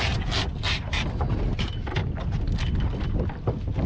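Wind buffeting the microphone aboard a sailboat under way, a steady low rumble, with a brief hissing rush right at the start and a run of irregular sharp slaps and knocks throughout.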